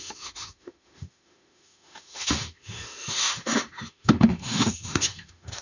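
Pears being handled in a cardboard box: a few light knocks, then three bursts of rustling and scraping as fruit shifts against fruit and cardboard, in the second half.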